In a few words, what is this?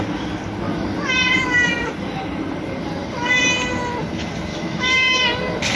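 cat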